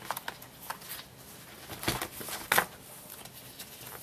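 Planner pages and dividers being handled and set down, giving faint paper rustles and light taps. The loudest come about two seconds in and just before three seconds.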